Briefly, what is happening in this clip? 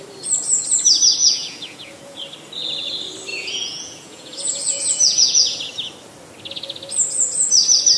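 Birds singing.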